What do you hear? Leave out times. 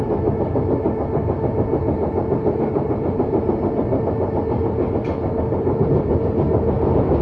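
Bakerloo line 1972 stock train running at speed, heard inside the passenger car: steady rolling noise of wheels on rail with the whine of its traction motors, the pitch of the whine rising slowly.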